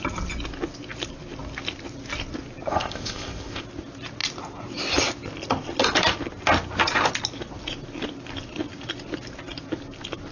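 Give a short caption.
Close-miked chewing and eating of spicy stir-fried squid and udon noodles.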